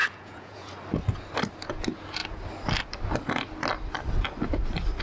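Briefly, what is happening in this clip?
Irregular metallic clicks and knocks from an aluminium antenna mount being tightened and worked by hand.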